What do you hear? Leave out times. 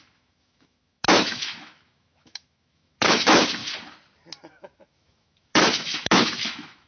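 Semi-automatic rifle fire from several shooters during a prone rapid-fire string.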